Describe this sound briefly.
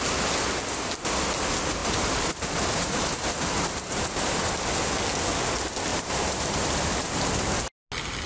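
Heavy rain pouring down and hitting the ground, a steady loud hiss.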